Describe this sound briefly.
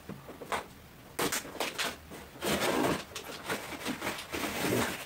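A cardboard box being opened and its contents handled: scattered light knocks and clicks.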